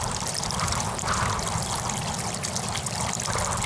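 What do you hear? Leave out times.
Water pouring from a spout into a stone trough, splashing and trickling steadily, with wind rumbling on the microphone.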